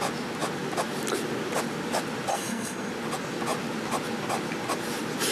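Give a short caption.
Nib of a Noodler's Tripletail fountain pen writing cursive across paper: a faint, soft scratching of pen strokes with small ticks, from a smooth, wet nib used with no pressure.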